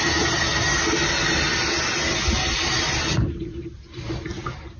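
Bathroom tap running into the sink with a steady hiss, shut off with a short knock about three and a half seconds in; faint handling sounds follow.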